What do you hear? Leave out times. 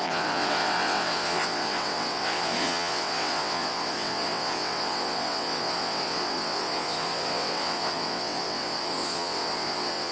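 Insects keeping up a steady high-pitched buzzing drone, with a few sharp clicks.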